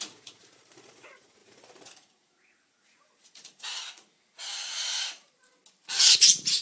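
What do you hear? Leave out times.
A currawong flapping its wings in short bursts, with scattered sharp taps and clicks before them.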